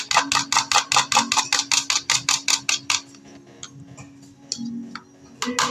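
Omelet mixture being beaten by hand in a plastic bowl: a fast, even clicking of the utensil against the bowl, about six strokes a second, that stops a little past halfway and starts again briefly near the end.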